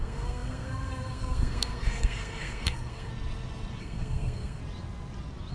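Feilun FT009 RC speedboat's brushless electric motor whining as the boat runs on the river, its pitch sliding slowly down. Two sharp clicks, the loudest sounds, come about one and a half and two and a half seconds in.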